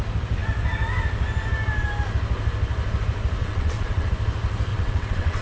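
A rooster crows once, about half a second in, over a steady low rumble.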